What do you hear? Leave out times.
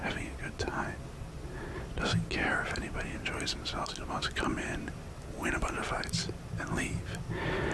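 A man whispering close to the microphone in short, breathy phrases with pauses between them.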